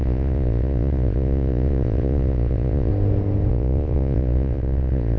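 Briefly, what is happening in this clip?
Suzuki GSX-R1000 K7's inline-four engine running steadily while the motorcycle is ridden.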